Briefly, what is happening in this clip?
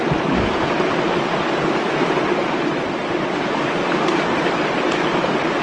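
Shallow mountain creek running over rocks, a steady rushing of water.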